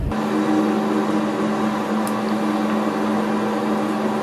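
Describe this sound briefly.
Steady electrical hum with even hiss.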